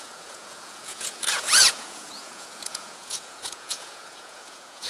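A zip on fabric fishing gear being pulled in one short, quick stroke about one and a half seconds in, followed by a few faint clicks and rustles of handling.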